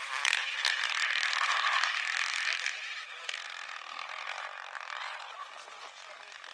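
Renault Clio rally car's engine and tyres on gravel fading as it drives away, with a sharp crack about half a second in.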